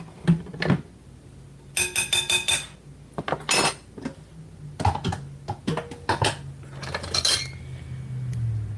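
Metal ladle knocking and scraping against a stainless saucepan and a mixing bowl while sauce is spooned out. About two seconds in comes a quick run of about five ringing metal taps.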